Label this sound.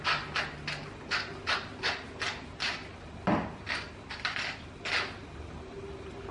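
spice mill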